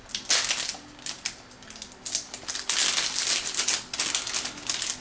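Cardboard and plastic retail packaging of an iPod Touch case rustling, clicking and scraping as hands try to slide the case back into its box. The crackles and clicks come irregularly and grow busiest in the second half.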